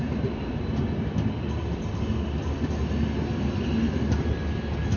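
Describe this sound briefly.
Coaches of an Indian Railways express train rolling past close by: a steady rumble of steel wheels on the rails, with thin, high wheel squeals that come and go and an occasional sharp click.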